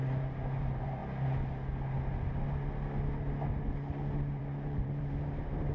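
Outboard motor of a small fishing boat running steadily under way, holding one steady pitch, over the rush of wake water and wind.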